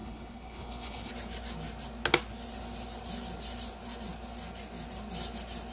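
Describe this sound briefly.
Hand rubbing chalk pastel into paper to blend it, a continuous dry scrubbing made of quick strokes.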